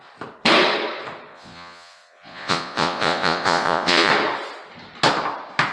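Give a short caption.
White rubber mallet knocking on luxury vinyl planks to seat and lock their click joints.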